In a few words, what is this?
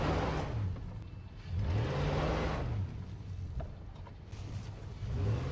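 truck engine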